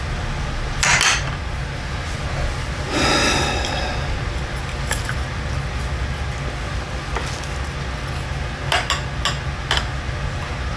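Chopsticks clicking and clinking against plates and side-dish bowls as food is picked up. There are sharp clicks about a second in, a ringing clink around three seconds in and a small cluster of clicks near ten seconds, over a steady low hum.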